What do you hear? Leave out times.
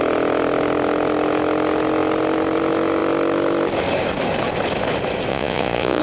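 Racing kart engine at full throttle, heard onboard.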